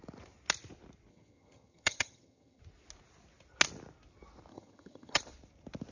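Dry wood cracking with sharp snaps: five loud cracks, two of them in quick succession near the middle, over faint low rustling and handling.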